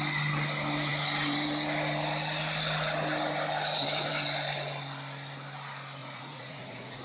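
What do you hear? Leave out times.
Cummins 12-valve inline-six diesel in a pickup held at high revs during a burnout, with the rear tyres spinning on the pavement.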